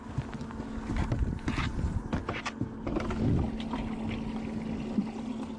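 A largemouth bass being put into a boat's livewell: water sloshing and splashing about three and a half seconds in, among repeated knocks and clicks from lids and gear being handled, over a steady low hum.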